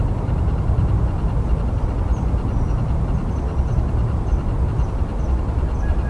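Steady low outdoor rumble beside a river, with no clear events. A run of faint, short, high chirps starts about two seconds in, and a thin steady whistle-like tone comes in near the end.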